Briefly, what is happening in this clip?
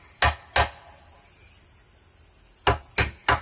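Repeated sharp blows on bamboo.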